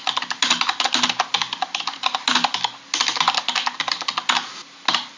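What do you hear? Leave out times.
Typing on a computer keyboard: quick runs of keystrokes broken by a few short pauses.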